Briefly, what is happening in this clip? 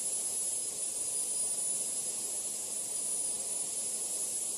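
Small JetCat PHT2 model-helicopter turbine running steadily, a constant high-pitched whine over a rushing noise.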